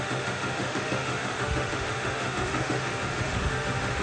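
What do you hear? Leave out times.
Metal lathe running with a rotating cutter in its chuck, milling the steel jaw of a pipe wrench clamped on the cross slide: a steady machining drone with a fast, even pulsing from the cut.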